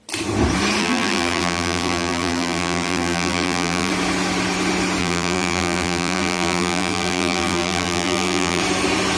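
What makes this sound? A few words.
blender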